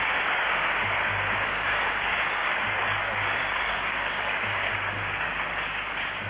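Large arena crowd applauding, the applause slowly dying away and thinning into scattered individual claps near the end.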